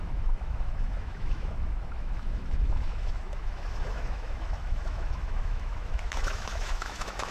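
Wind buffeting the microphone over small waves lapping on a sandy shoreline. A few sharp clicks come about six seconds in.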